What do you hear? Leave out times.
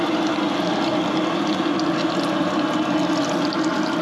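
Hush puppies frying in a stainless steel deep fryer, the oil held at close to 300 degrees bubbling and sizzling steadily with scattered small crackles, over a steady low hum.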